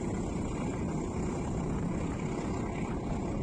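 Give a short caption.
Steady running noise of a passenger train heard from an open carriage door: wheels and carriages rumbling along the rails, with wind rushing over the microphone.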